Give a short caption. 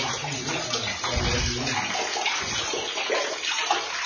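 Water splashing and sloshing steadily as a person wades through a flooded mine tunnel.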